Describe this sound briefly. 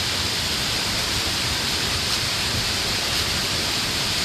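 Steady rushing water from a waterfall and river, an even hiss.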